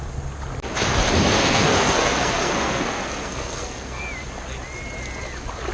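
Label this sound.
surf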